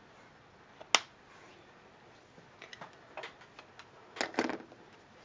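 Small sharp clicks and taps from an art marker being worked against a ceramic palette and paper. There is one loud click about half a second in, then a scatter of lighter ticks in the second half.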